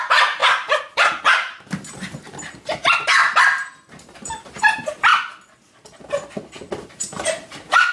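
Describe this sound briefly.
A corgi barking in rapid runs while it attacks a large rubber ball.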